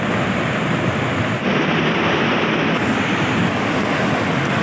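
Swollen, flooding river rushing and churning in brown rapids around a structure's pillars: a steady, dense rush of water.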